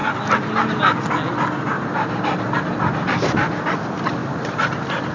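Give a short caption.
A Labrador retriever panting with her mouth open, a quick run of short breaths.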